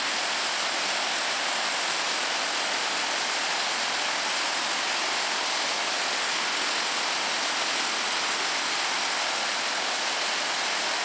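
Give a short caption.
Swollen river floodwater churning in fast, turbulent rapids past a washed-out earth embankment: a loud, steady rush of water.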